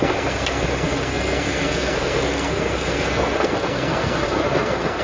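Small motorboat's engine running steadily under way, with water and wind noise over it. A brief click comes just under half a second in.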